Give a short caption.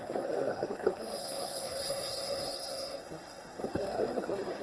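Scuba breathing through a regulator underwater.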